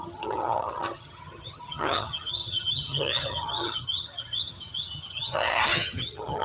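A small bird chirping repeatedly in short high notes, about three a second, through the middle. A longer pitched call sounds near the end, and a brief noisy rush comes just before it.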